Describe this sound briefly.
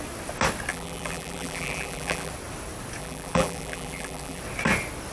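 Large chopping knife striking down through herbal soap-plant stems onto a wooden block: three sharp chops.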